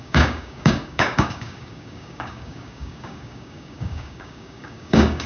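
Small balls tossed underhand landing and bouncing in a plastic laundry basket: a quick run of four sharp knocks about half a second in, then one more loud knock near the end.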